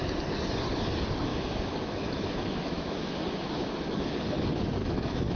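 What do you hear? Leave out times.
Steady rush of fast-flowing, foaming river water mixed with wind buffeting the microphone.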